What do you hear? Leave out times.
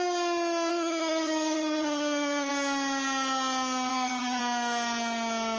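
Federal Signal Eclipse 8 electromechanical siren sounding its noon blast.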